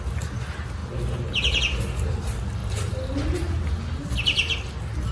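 Ducklings peeping: two short, high peeping calls about three seconds apart, over a steady low hum.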